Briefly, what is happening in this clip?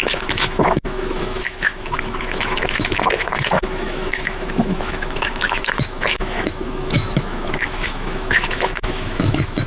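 A small white dog chewing and biting its food, with irregular sharp, crunchy clicks of the bites throughout.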